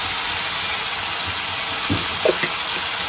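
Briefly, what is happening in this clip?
Food sizzling in a hot frying pan.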